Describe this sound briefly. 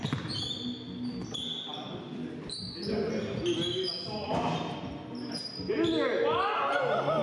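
Basketball game in a gym: a ball dribbling on the hardwood, sneakers squeaking and players calling out, echoing in the large hall.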